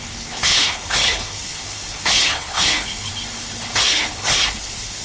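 Tkt48 steam locomotive standing in steam, puffing out sharp hisses of steam in pairs, three pairs about every second and a half to two seconds, with a steady low hum between the puffs.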